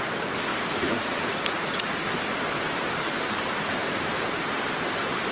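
Steady rushing of a fast-flowing river. Two sharp clicks sound about one and a half seconds in.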